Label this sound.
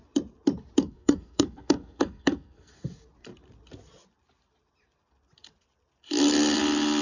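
drill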